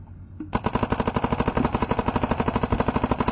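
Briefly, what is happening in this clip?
Smart Parts NXT Shocker paintball marker firing rapid, continuous strings of shots on high-pressure air, emptying paint as fast as it will shoot for an efficiency test.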